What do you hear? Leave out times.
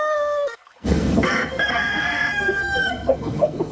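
Roosters crowing: three long cock-a-doodle-doo crows.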